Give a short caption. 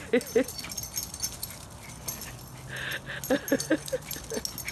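Two small dogs playing chase.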